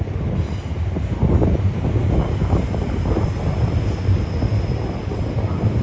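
Passenger train moving along the platform: a steady rumble of wheels on rail with irregular clattering over the track, and a faint thin wheel squeal in the middle.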